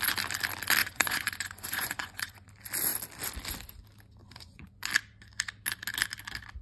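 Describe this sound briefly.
Small plastic safety eyes (14 mm) pouring out of a zip bag into a plastic compartment box.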